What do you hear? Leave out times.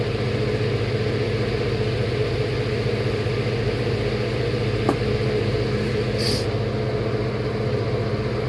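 A steady low mechanical hum that keeps going throughout.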